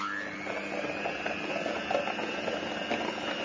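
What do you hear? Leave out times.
Pigeon electric hand mixer's motor whirring as its beaters whip instant coffee, sugar and water into dalgona foam.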